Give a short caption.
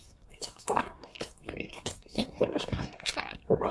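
Close-miked eating sounds: chewing and slurping of thick noodles and sauce-covered dumplings eaten by hand, an irregular run of sticky clicks and sucking noises.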